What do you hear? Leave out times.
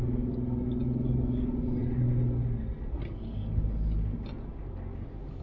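A Jeep driving slowly over a snowy track, heard from inside the cabin: a steady engine hum over a low rumble of tyres and road.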